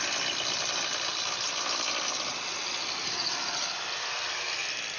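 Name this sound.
power tool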